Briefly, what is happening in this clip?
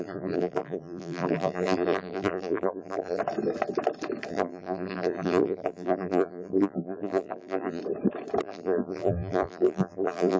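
Underwater sound through a phone's microphone: a dense, continuous crackle of clicks over a muffled low wash.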